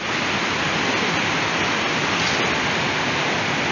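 Steady rushing of a swollen, muddy river in flood.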